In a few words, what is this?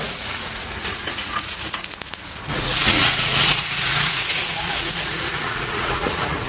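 griddle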